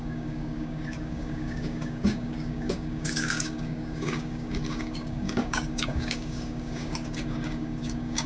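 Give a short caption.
Someone eating at the table: chewing and scattered clicks of a spoon against a plate.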